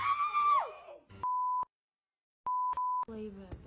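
A high-pitched cry, then a steady censor bleep tone covering a word, about a second of dead silence, and two more bleeps back to back.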